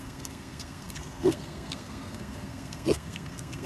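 Piglets grunting: three short grunts, the loudest about three seconds in.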